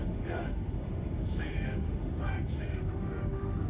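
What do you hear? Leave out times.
Steady engine drone and road noise inside a moving semi-truck's cab, with a constant hum over it.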